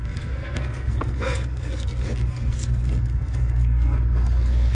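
Steady low rumble on the microphone that grows slightly louder, with scattered light crackles and clicks of dry pine needles being disturbed.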